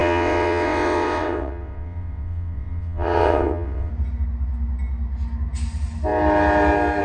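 CSX freight locomotive's multi-chime air horn sounding the long-short-long end of the grade-crossing signal: a long blast ending about two seconds in, a short one about three seconds in, and another long one starting about six seconds in. Under it, the steady low rumble of the double-stack intermodal train rolling past.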